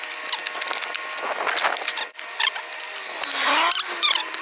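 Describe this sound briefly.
Electrical tape being pulled off the roll and pressed around a cardboard box, a scatter of small crackles, clicks and squeaks.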